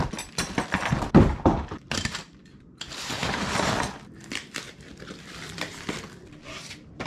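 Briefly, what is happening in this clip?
Knocks, clicks and clatter of the metal tubes, clamp and plastic tool tray of a bike repair stand being handled and assembled.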